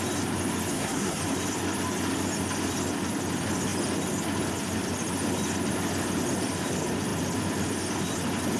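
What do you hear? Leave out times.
Yanmar AW70V rice combine harvester's diesel engine and machinery running steadily and loudly.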